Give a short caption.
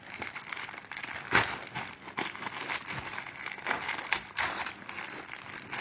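Thin clear plastic packaging bag crinkling steadily as hands work it open, with a few sharper crackles along the way.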